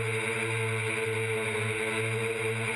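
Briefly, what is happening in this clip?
Brushless motors and propellers of a DJI Flame Wheel F450 quadcopter, heard from a camera on the airframe, buzzing steadily and loudly as the drone climbs, the pitch wavering only slightly.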